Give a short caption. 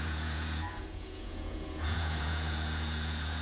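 CNC mill drilling G10 fiberglass composite with a .984-inch Kennametal DFSP indexable drill at 4675 rpm under flood coolant.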